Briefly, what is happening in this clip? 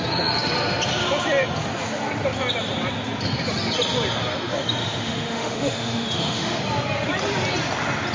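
Live basketball game on a hardwood court in a large indoor sports hall: the ball bouncing as it is dribbled, sneakers squeaking in short high chirps, and a steady background of players and bench calling out and chattering.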